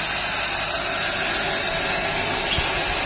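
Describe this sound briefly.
Hair dryer running steadily, a loud even hiss of blown air.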